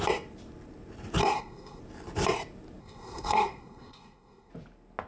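Kitchen knife slicing a strawberry on a wooden cutting board: five sharp knocks of the blade against the board, about one a second. A few faint light clicks near the end.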